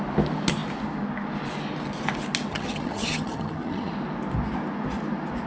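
Felt-tip marker writing on a paper sticker held flat against a panel: short scratchy strokes and a few sharp taps, over a low steady hum.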